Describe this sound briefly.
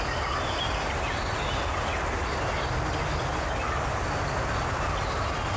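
Outdoor ambience: a steady low rumble and hiss.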